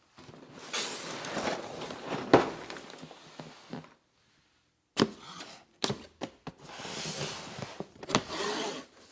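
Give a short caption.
A cardboard LEGO box being handled and opened on a table: irregular scraping, rustling and sharp knocks in bursts, with short pauses between them.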